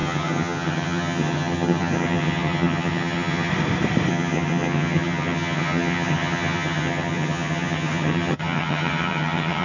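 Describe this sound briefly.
John Deere 9560R four-wheel-drive tractor and S670 combine running side by side while the combine unloads grain into the cart: a steady engine hum with a few sharp knocks.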